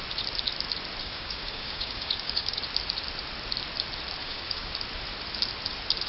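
Steady hiss of a trail camera's microphone, with faint, irregular high-pitched ticks scattered through it.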